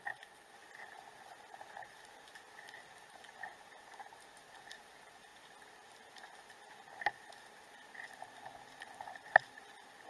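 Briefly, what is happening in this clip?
Underwater ambience picked up by a submerged camera.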